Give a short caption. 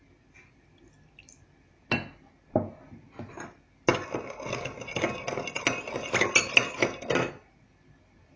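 A metal spoon clinks against a porcelain bowl a few times.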